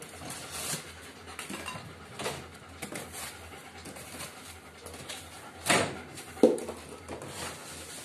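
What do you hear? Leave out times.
Clinks, rattles and knocks from a new Voltas Beko DT88 countertop dishwasher's door, stainless steel tub and wire racks being handled as packing material is pulled out.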